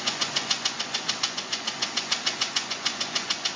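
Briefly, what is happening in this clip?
Jeep Cherokee XJ's 4.0L straight-six idling with a steady, evenly spaced knock, the sound of a broken piston skirt.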